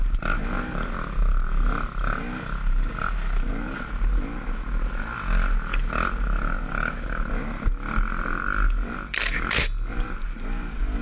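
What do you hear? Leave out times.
Dirt bike engine revving up and down as the rider throttles on and off, heard close up. Rattling and knocking from the bike over rough ground.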